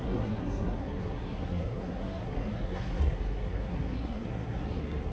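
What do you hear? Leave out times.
City bus pulling away from a stop and driving on.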